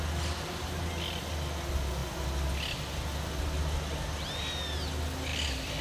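Outdoor ambience: a steady low rumble that stops about five and a half seconds in, with a handful of short, high bird calls over it.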